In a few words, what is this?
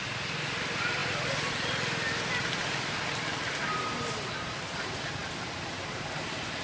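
voices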